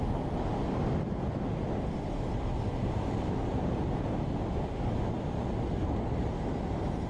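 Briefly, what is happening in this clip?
Suzuki GSX250R's parallel-twin engine through its standard exhaust, running steadily at cruising speed, mixed with wind and road rush.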